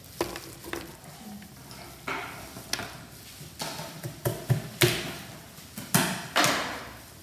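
Gloved hands working cashew nuts: scattered sharp clicks and short scraping rustles, the loudest about four and a half seconds in and again just before seven.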